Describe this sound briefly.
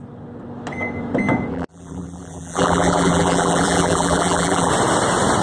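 A microwave oven door clicking shut and a few short keypad beeps.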